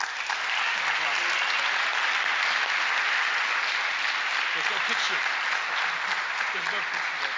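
Audience applauding, starting suddenly and holding steady before easing off near the end, with voices mixed in among the clapping.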